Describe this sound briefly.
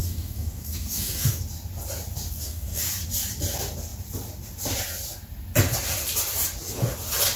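A tall cardboard speaker box being handled and opened.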